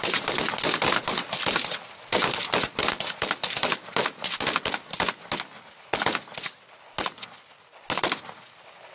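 Several rifles firing rapid shots on a range, many overlapping in quick succession at first, then thinning to scattered single shots and a last one near the end.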